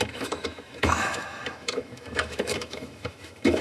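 Hands handling wire leads and plastic connectors inside a freezer compartment: scattered clicks and rustling, with a sharp click about a second in and two more a little over a second apart near the end.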